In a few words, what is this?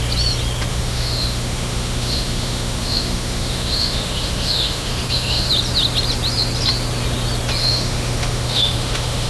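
bird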